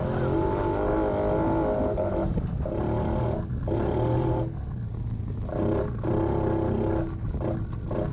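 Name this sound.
ATV engine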